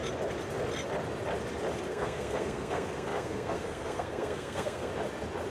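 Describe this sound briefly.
Covered grain hopper cars of a freight train rolling past: a steady rumble of steel wheels on rail, with a running clickety-clack of wheels over the rail joints.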